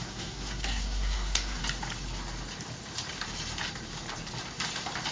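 Paper rustling as handout pages are turned over, in many short scattered crackles and clicks. A low hum underneath stops about two and a half seconds in.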